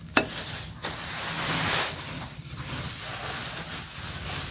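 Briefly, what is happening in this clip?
A long chopping knife cutting through a bundle of fresh green cattle fodder.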